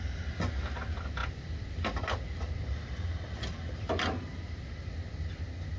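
A handful of faint clicks and light knocks from hands working in a car's open engine bay, over a low steady rumble.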